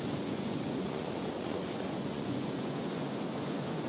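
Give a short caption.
Steady, loud rushing of wind over the microphone, with no breaks or changes.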